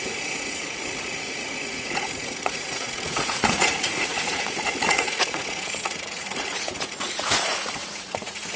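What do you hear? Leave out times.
Bicycle being ridden, its parts rattling and knocking over bumps at irregular moments.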